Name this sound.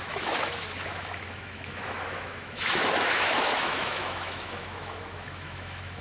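ocean waves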